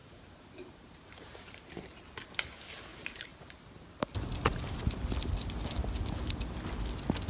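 A few faint clicks, then, about halfway through, metal tags jingling and clinking rapidly on a small dog's harness as it walks on a leash.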